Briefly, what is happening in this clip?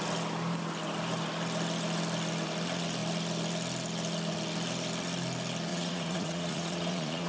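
Lamborghini Aventador's V12 engine idling steadily, a constant low hum with no revs.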